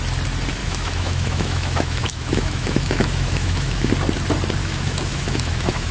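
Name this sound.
rain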